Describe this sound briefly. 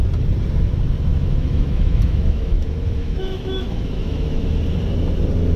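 Steady low rumble of a car's engine and tyres on a wet road, heard from inside the cabin.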